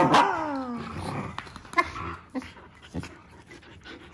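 A dog whining in a high voice that slides down in pitch during the first second, then quieter scuffling with a few sharp clicks as dogs jostle.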